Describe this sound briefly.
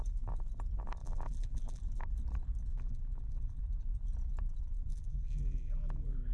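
Car driving, heard from inside the cabin: steady low engine and road rumble with frequent small clicks and rattles.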